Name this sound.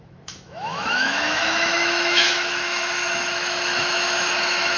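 air pump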